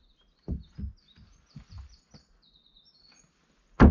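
Wooden boards knocking softly several times as a board is set against a plank wall, then a loud sharp hammer blow on the wood near the end. A small bird sings a run of quick high chirps throughout.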